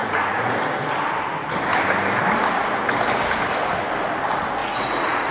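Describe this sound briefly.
Celluloid-type table tennis balls clicking off bats and the table.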